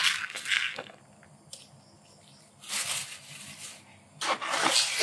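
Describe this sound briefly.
A slotted litter scoop digging and sifting through granular cat litter in a plastic litter box: a run of gritty scraping and rustling strokes.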